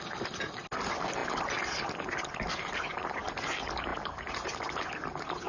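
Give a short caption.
Chickpea masala bubbling and sizzling in a metal pan while a wooden spatula stirs through it, with scattered light knocks and scrapes of the spatula against the pan.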